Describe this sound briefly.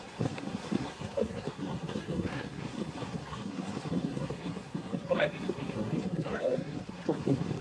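Wind buffeting the microphone aboard a small sailboat under way, in uneven gusts, with water washing along the hull underneath.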